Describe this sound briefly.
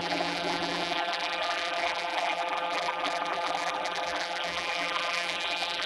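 Handheld hair dryer running steadily, a continuous rush of air with a steady whine, blowing across wet acrylic paint on a canvas.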